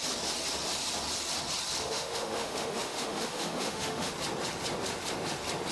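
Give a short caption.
Tammermatic T700 gantry car wash heard from inside the car's cabin: water jets spraying and running over the roof and windows, muffled by the glass, with a fast, even pulsing throughout.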